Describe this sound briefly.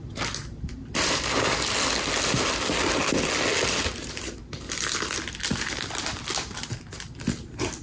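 Plastic air-pillow packing and shrink wrap crinkling and rustling as hands dig through a cardboard box and lift out shrink-wrapped paperback books, with a few knocks of books against the cardboard along the way.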